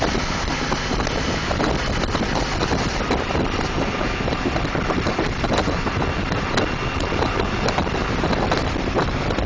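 Wind buffeting the microphone on a moving Honda ST1300 motorcycle, over the steady drone of its V4 engine.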